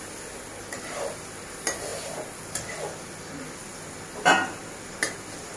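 A spatula stirring a thick curry in a kadai, scraping and clinking against the pan a few times, loudest about four and a half seconds in, over a steady frying sizzle.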